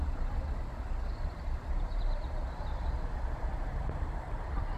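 Low, steady vehicle rumble, with a single sharp click about four seconds in.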